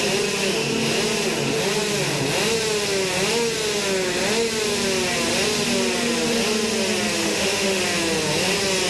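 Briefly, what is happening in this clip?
Several go-kart engines idling together at slightly different pitches.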